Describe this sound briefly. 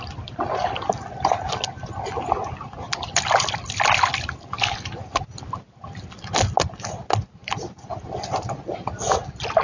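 Wet squelching, sloshing and dripping of hands and bare feet working in tidal mud and shallow water while fish are picked from a shore net, with scattered small clicks.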